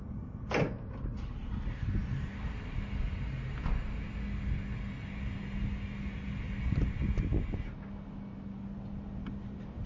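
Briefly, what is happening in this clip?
Yale electric reach truck working.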